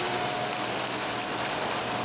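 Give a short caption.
Case IH combine harvester running while cutting soybeans, heard from inside the cab: a steady dense rushing hiss of the machine with a faint steady whine.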